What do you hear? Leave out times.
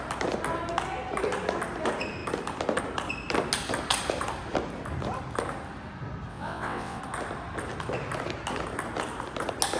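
Table tennis rallies: a celluloid-style ball clicking back and forth off paddles and the table in quick, irregular runs of sharp clicks. Voices can be heard in the background.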